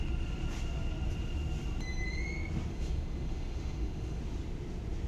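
Dubai Metro driverless train heard from inside the carriage as it comes into a station: a steady low rumble with a high whine that cuts out about two seconds in, followed by a short, slightly rising tone.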